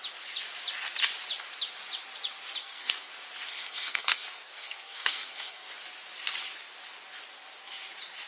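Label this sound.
bird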